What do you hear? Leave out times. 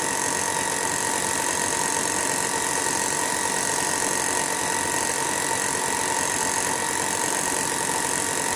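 Air compressor running steadily for a spray gun, a constant motor hum with a high hiss over it.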